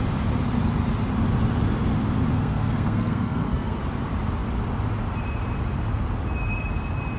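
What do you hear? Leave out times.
A low steady rumble with a faint hum in it, slowly fading out.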